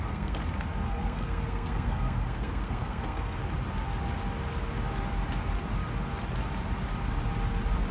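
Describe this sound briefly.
Steady rain falling, with scattered drops ticking on nearby surfaces and a faint steady low hum beneath it.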